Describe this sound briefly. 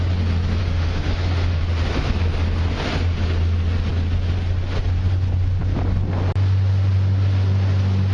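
A marine engine drones steadily under a constant hiss of rushing water and spray, with wind buffeting the microphone. The engine's note shifts and becomes steadier.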